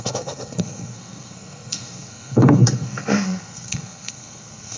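Felt-tip highlighter scratching across paper in quick strokes, stopping within the first second. About two and a half seconds in comes a thump with a couple of sharp clicks as the highlighters are handled on the desk, followed by a few small clicks.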